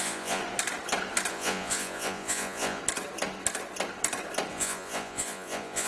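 Automatic packing-clip making machine running, its mechanism clicking in a steady, even rhythm of about four strokes a second.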